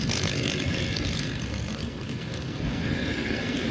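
Coaches of a passenger train hauled by an Sr1 electric locomotive passing close at speed: a steady rumble of wheels on rails with a rush of air.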